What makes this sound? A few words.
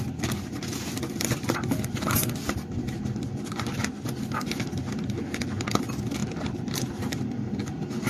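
air fryer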